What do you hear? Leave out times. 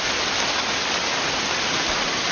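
Light rain falling: a steady, even hiss with faint fine ticks of drops.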